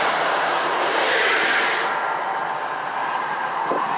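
Steady roar from the Mirage Volcano's eruption effect, gas flames bursting over the lagoon. The roar eases about two seconds in as the flames die down, leaving a quieter rush of water.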